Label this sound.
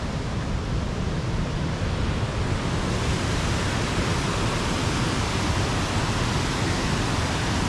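waterfall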